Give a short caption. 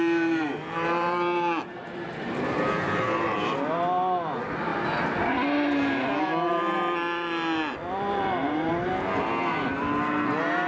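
Calves mooing.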